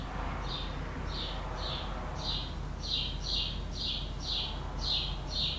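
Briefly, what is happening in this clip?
A small bird chirping over and over, faint.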